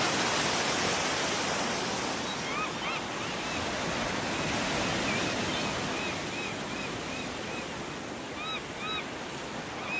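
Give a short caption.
Ocean surf breaking and washing on a beach, a steady rushing wash, with a few faint short high chirps in the first two-thirds.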